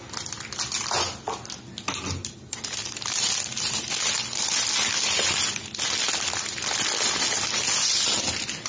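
Plastic packing wrap crinkling in irregular bursts as it is pulled open by hand, loudest near the end.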